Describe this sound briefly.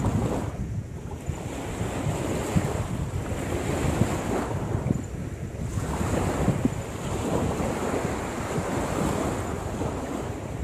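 Wind buffeting the microphone over waves washing on the shore, swelling and easing in slow surges.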